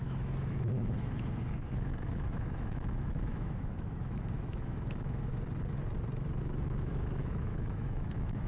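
A KTM 690 Enduro R's single-cylinder engine running steadily while riding, under loud, steady wind noise on the microphone.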